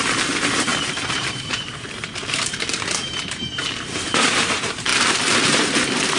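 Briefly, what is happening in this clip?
Wood pellets pouring from a plastic bag into a pellet grill's hopper: a dense, crackly rattle of pellets landing on pellets, mixed with the crinkling of the bag.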